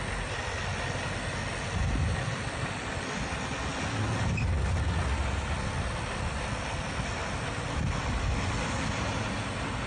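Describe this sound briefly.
IVECO T-Way tipper truck's diesel engine running steadily as the truck crawls over rough, uneven dirt, with a few low thumps along the way.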